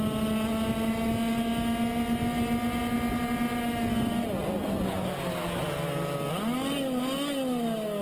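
Yamaha KT100 two-stroke single-cylinder kart engine, heard onboard, held at high steady revs on a straight. About four and a half seconds in, the pitch drops as the throttle is lifted, then the revs waver and fall away for the bend near the end.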